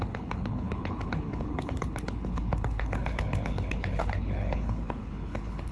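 A rapid, irregular run of light clicks and taps over a low rumble, busiest in the middle.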